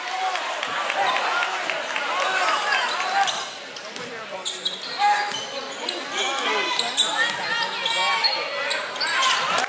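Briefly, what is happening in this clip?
A basketball bouncing on a gym floor among the many voices of players and crowd in a large echoing hall.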